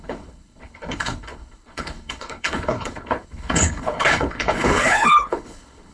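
Irregular clicks and knocks with rustling, rising to a louder thump about four seconds in, followed by a short scrape with a falling squeak.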